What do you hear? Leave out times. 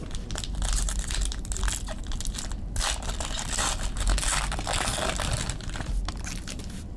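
Panini Recon basketball card packs being torn open, their wrappers ripping and crinkling in repeated bursts with short pauses between.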